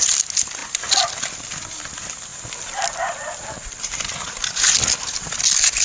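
Scattered crinkles and rustles of a piece of corrugated cardboard being handled over a woven bamboo tray, busier near the end as the cardboard is lit. Faint, brief animal calls are heard a few times in the background.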